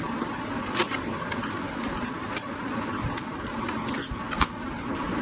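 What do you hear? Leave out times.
A cardboard shipping box being handled on a stone step: a few sharp taps and scrapes.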